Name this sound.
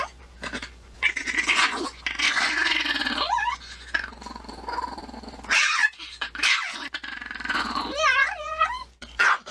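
dog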